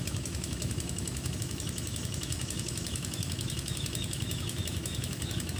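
A small engine running steadily, a low rumble with a fast, even clatter.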